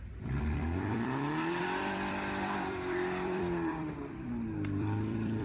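Car engine revving hard, rising about half a second in, held high for about three seconds, dropping around four and a half seconds in and revving up again: a car struggling for grip on an icy, snow-covered street.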